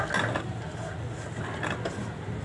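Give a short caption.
Chickpeas tipped from a steel bowl into a steel mixer-grinder jar: a few scattered light clinks and taps of metal on metal.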